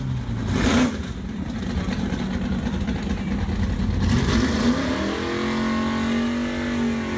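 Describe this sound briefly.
Acura Integra drag car's four-cylinder engine revving for a burnout on drag slicks: it revs up and falls back.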